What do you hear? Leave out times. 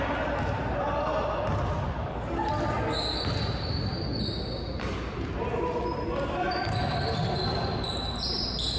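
A live basketball game in a large gym: the ball bouncing on the hardwood court, sneakers squeaking, and indistinct calls and chatter from players and spectators, all echoing in the hall.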